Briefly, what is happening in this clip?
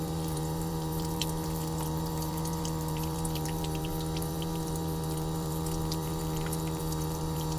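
Outdoor unit of a Friedrich M24YJ (rebranded LG) mini-split heat pump in its defrost cycle: a steady hum of several tones, with meltwater trickling and dripping off the outdoor coil.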